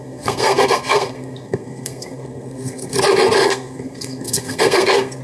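Three short bursts of close scraping and rubbing, each about half a second, over a steady low hum.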